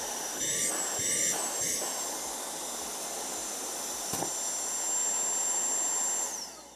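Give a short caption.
Aspiring Windstorm 1 cordless handheld car vacuum running: a high motor whine over a steady rush of air.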